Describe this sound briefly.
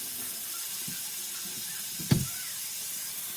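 Sliced onion and garlic sizzling in hot oil in a stainless-steel pan, with a metal slotted spatula scraping and clicking against the pan now and then.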